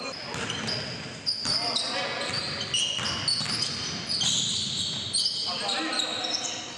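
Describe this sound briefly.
Live pickup-style basketball game in a gym: the ball bounces on the hardwood court, sneakers squeak in short high chirps, and players' voices call out now and then.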